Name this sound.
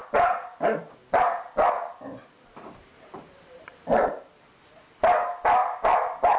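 dog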